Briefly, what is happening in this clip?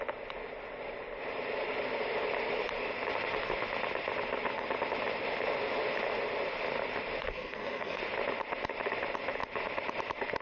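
Wind rushing over a bike-mounted camera on a fast road-bike descent, with frequent irregular clicks and rattles from the road surface.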